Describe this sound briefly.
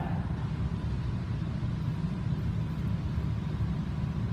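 Steady low background rumble.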